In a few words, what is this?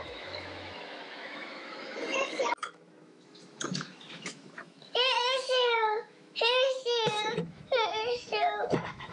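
child voice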